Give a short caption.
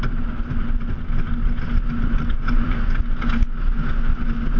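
A bobsleigh running down an ice track: a steady noise of the runners on the ice.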